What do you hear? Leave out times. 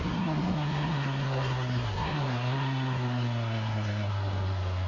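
Honda CB1000R inline-four running through a G&G aftermarket exhaust with the baffle in, the bike cruising at steady revs.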